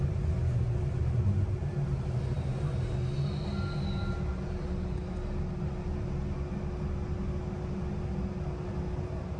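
Cabin noise inside a moving city transit vehicle: a steady low rumble with a constant hum, and a brief faint whine about three to four seconds in.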